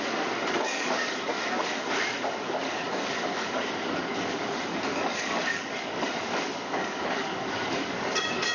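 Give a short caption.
Historic electric streetcar running along its track, its wheels clicking over the rails with a steady rumble.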